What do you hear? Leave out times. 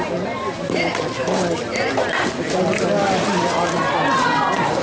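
Indistinct voices of softball players and onlookers talking and calling out.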